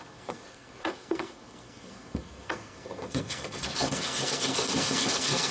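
Folded 60-grit sandpaper rubbed by hand on the inside of a canoe hull, scuffing the surface so a patch will bond. After a few light knocks, rapid back-and-forth scratching strokes start about halfway through and grow louder.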